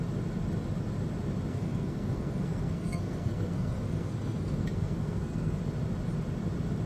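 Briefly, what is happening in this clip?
Engine of a towbarless aircraft tug running steadily, heard from inside its cab while it tows a Boeing 787-10 held by the nose gear.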